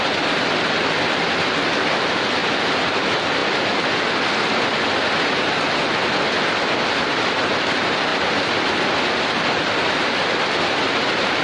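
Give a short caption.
Heavy rain pouring down, a dense, steady hiss with no thunder or other breaks.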